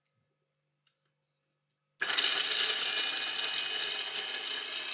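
Electric food processor switched on, its spinning blade chopping walnuts: a loud, steady machine noise with a high motor whine that starts suddenly about two seconds in, runs about three seconds and cuts off sharply.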